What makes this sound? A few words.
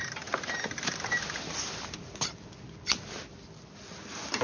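book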